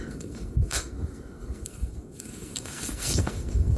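Handling noise of a flip phone and the phone-held camera: one sharp click about a second in, then soft rustling and low bumps near the end.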